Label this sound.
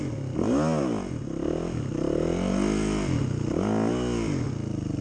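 dirt bike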